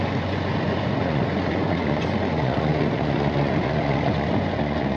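Massey Ferguson 240 tractor's three-cylinder diesel engine running steadily under load, driving a PTO rotavator that churns through dry field soil.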